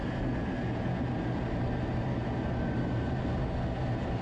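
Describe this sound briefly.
Jet aircraft on final approach and landing, heard from a camera mounted on its outside: a steady rush of wind and engine noise with a wavering high whine that slides down in pitch as power comes back.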